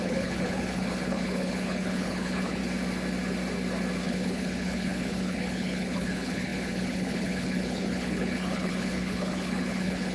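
A steady engine drone: a constant low hum under a wide hiss, with no change in pitch or level.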